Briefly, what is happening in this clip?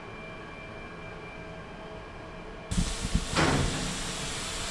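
Low steady machine hum.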